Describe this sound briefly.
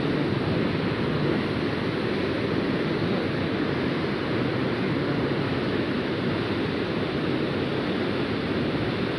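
Floodwater pouring through the open spillway gates of a river dam, a loud, steady rush of churning water.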